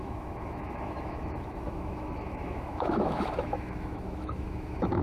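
Gill net being hauled by hand into a small wooden boat: a steady low wash of water, then two sudden splashing bursts, one about three seconds in and one near the end.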